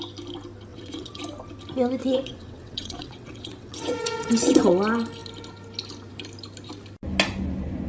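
Water running from a tap into a plastic bottle and over a cat's head, with a person's voice heard twice, the longer time about four seconds in. Near the end, after a sudden cut, a single sharp tick of a mechanical metronome.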